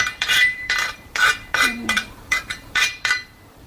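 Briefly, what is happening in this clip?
Kitchen utensils and cookware being handled: a quick run of sharp metallic clinks and knocks with a brief ring.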